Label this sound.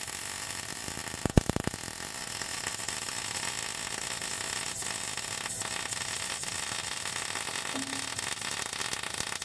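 welder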